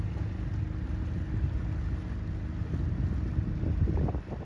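Dinghy's outboard motor running steadily as the boat moves along the canal.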